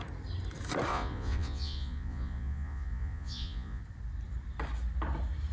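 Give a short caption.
Chef's knife cutting green bell peppers on a wooden cutting board: irregular sharp knocks as the blade strikes the board, with a stretch of rustling in between.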